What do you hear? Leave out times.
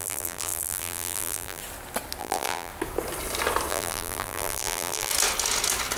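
Hurricane Spin Broom, a push-powered broom with spinning brushes, sweeping dry dog kibble across a tile floor: irregular clicking and rattling as the kibble is swept up, with a few sharper knocks.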